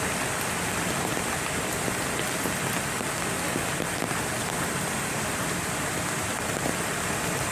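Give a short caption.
Steady rain falling, a constant hiss with many small irregular drop ticks hitting close by.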